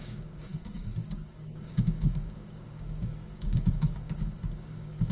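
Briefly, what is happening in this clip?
Computer keyboard typing in a few short bursts of keystrokes with pauses between them.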